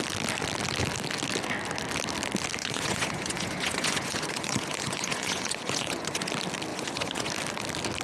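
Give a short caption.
Footsteps crunching through deep fresh snow, a dense crackle of small crunches over a steady hiss of wind and snowfall.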